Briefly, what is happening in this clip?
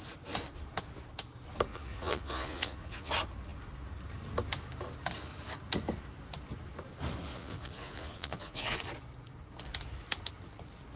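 Large kitchen knife cutting raw goat meat into chunks on a wooden cutting board: irregular knocks of the blade on the board.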